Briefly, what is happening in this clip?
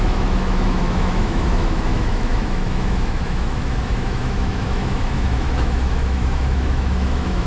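A bus's engine and road noise, heard from inside the driver's cab while driving on a rough dirt road. The engine note drifts up and down as the speed changes.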